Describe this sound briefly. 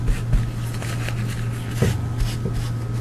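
A folded paper towel rubbing and blotting wet acrylic paint on a textured art-journal page, lifting back paint that went on too dark.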